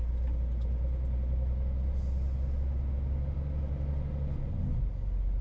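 Scania S500 truck's V8 diesel running at low speed with a steady low drone, heard from inside the cab. The engine note changes about four and a half seconds in.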